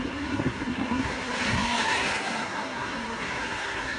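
Intercity coach bus passing at speed on a highway: a steady engine drone and tyre noise that swell to a peak about two seconds in, then fade.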